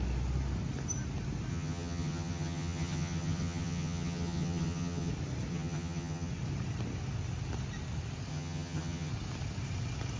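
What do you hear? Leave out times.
Street traffic: motor vehicles running and passing in a steady low rumble.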